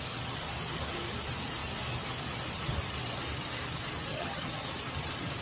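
Hyundai i10 petrol engine idling steadily with no knock, its connecting-rod bearings freshly replaced to cure the bearing play that had caused the noise.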